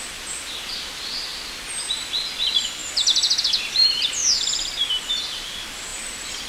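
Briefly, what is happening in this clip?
Songbirds chirping and trilling, many short high calls overlapping one another, over a faint steady hiss.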